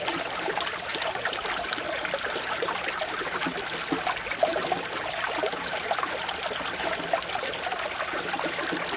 stream finland2
A small stream in the woods of Finland.
Quite bubbly and vivid.
field-recording, ambient, stream, nature, river, water